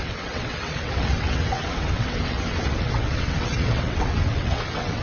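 Hail pelting down steadily onto a road and parked cars, a dense even clatter with a low rumble underneath.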